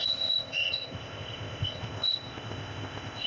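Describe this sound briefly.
Yamaha FZ motorcycle's single-cylinder engine running steadily at low revs with an even beat.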